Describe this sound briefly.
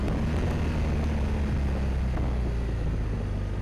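Motorcycle engine running while riding, its note rising and falling several times with speed and gear changes, under a steady rush of wind on the microphone.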